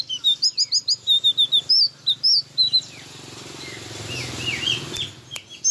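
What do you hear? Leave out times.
Selendang biru songbird singing loudly in rapid strings of short, high chirped notes.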